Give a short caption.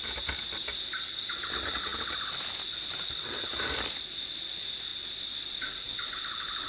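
Night-time rainforest insects.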